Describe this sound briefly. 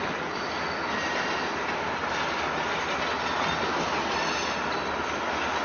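Housatonic Railroad freight train's wheels squealing on the rails.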